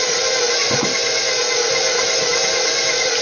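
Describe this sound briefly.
Electric stand mixer running steadily, mixing raisins into oatmeal cookie dough.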